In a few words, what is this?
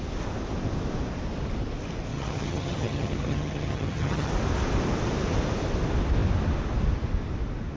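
surf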